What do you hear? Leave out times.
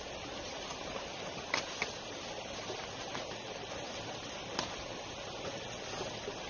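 Steady rush of a stream, with sharp pops and crackles scattered through it, typical of small birds grilling over hot charcoal.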